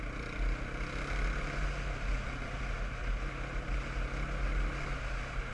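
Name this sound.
quad engine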